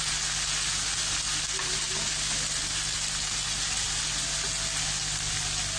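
Ground onion, tomato and spice masala sizzling steadily in oil in a kadhai as it is stirred with a spoon. The oil is starting to separate at the sides, the sign that the masala is fully fried. A steady low hum runs underneath.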